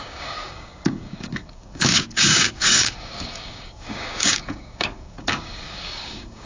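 Cordless impact driver run in several short bursts, backing out the bolts that hold a boat's hydraulic trim tab to the hull, with scrapes and clinks of the loosened hardware.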